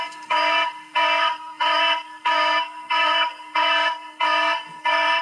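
Phone ringing with an incoming FaceTime call: a chime of several tones repeated about one and a half times a second.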